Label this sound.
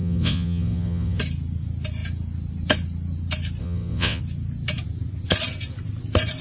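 machete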